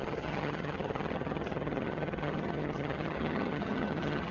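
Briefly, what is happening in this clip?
Light turbine helicopter running at close range as it lifts off, its rotor and engine noise loud and steady.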